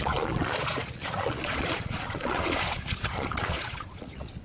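Lake water splashing irregularly at the side of a boat as hands are dipped and rinsed in it, dying down near the end.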